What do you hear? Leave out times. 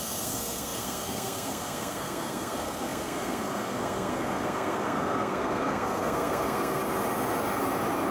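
The Network Rail New Measurement Train, an HST with Class 43 diesel power cars, rolls slowly past the platform with a steady rumble of wheels on rail.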